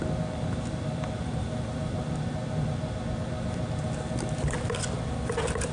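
Crop-A-Dile Big Bite hand punch being squeezed through the box's paper-covered edge: a few sharp clicks and one heavier knock near the end, over a steady low hum.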